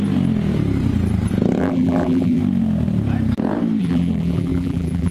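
TVS Apache RTR 160 4V's single-cylinder engine revved in repeated throttle blips through an aftermarket SC Project-style thick-barrel slip-on exhaust: loud, the pitch rising sharply and falling back several times.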